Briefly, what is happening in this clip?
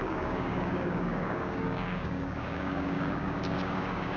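Turbine-powered Enstrom helicopter flying past.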